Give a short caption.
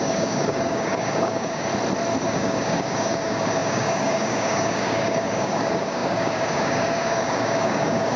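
Jet engine noise from F/A-18 Hornets on a formation takeoff run: a steady loud roar with a high whine.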